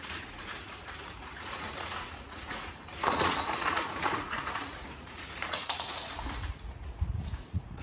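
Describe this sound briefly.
Someone handling flat-pack shelf parts and packaging.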